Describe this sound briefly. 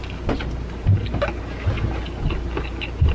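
Close-miked chewing of a first bite of cheeseburger.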